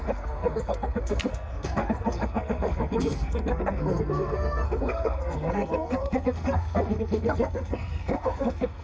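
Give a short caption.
Thai Shamo chickens clucking and calling over one another almost without pause, with a rooster crowing among them.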